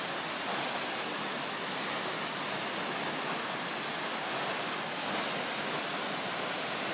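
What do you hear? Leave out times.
Waterfall rushing steadily, an even, unbroken hiss of falling and splashing water.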